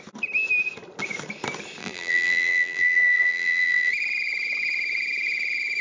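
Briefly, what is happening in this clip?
Dry ice fizzing and bubbling in hot water, with clicks as a plastic lid is handled.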